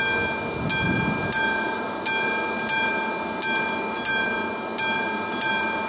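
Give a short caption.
Level-crossing warning bell.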